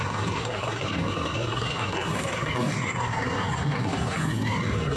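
Isuzu Elf NKR55 minibus's diesel engine idling steadily, with a single knock about halfway through.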